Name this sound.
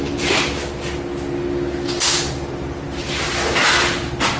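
handling noise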